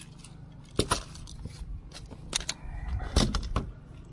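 A handful of sharp knocks and thumps in a boat, about five over four seconds and irregularly spaced, as a freshly landed barramundi is handled. A low steady hum runs underneath.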